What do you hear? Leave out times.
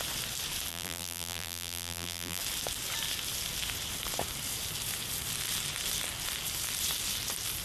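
Goat meat frying on a fire-heated stone slab.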